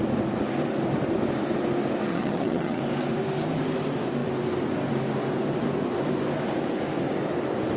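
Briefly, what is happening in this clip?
Several dirt-track stock car engines running around the oval together: a steady, blended engine drone whose pitch wavers up and down as the cars lap.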